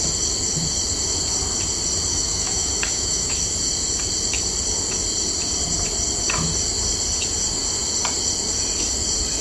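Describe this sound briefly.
Steady high-pitched insect chorus with a fine pulsing trill, joined a few times by brief short chirps.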